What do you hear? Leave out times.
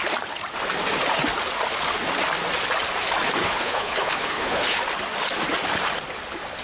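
European bison wading through a shallow, stony river, the water splashing and sloshing irregularly around its legs.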